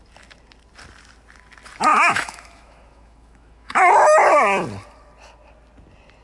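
Siberian husky giving two drawn-out, wavering vocal calls: a short one about two seconds in, then a longer, louder one lasting about a second, starting about four seconds in and falling in pitch at its end.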